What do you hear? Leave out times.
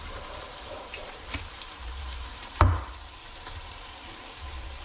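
Eggs cracked and broken into a plate.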